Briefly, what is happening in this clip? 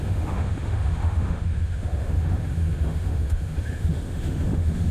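Wind buffeting a helmet-mounted GoPro's microphone as a steady low rumble, with water slapping and splashing along the hull of a windsurf board under sail.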